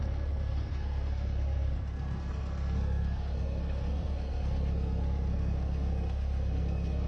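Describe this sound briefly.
1967 International Harvester 424 tractor's four-cylinder engine running steadily, heard close up from on board, while the tractor pulls a grading blade along a gravel driveway.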